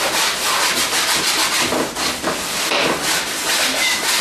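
Quick back-and-forth rubbing strokes of a painting tool on a surface, several a second, with one sharper, louder stroke about three seconds in.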